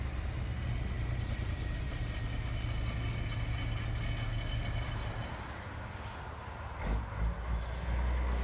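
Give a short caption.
Diesel engines of classic trucks running and driving past on open exhausts.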